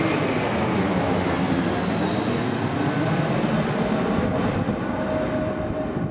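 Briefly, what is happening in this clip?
Airbus A321-200 airliner on final approach with gear down, flying low directly overhead.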